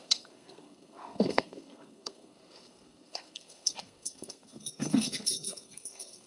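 Dogs playing: short low vocal noises from a dog about one and a half seconds in and a busier run of them past halfway, among scattered clicks and rustles.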